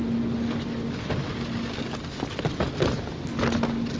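Airport baggage carousel running, its belt giving a steady hum and rumble. Near the end come a few clicks and a sharp knock as a hard-shell suitcase is grabbed from the belt.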